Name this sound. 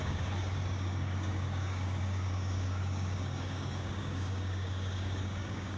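truck engine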